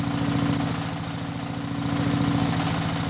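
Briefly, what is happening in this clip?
An engine idling steadily.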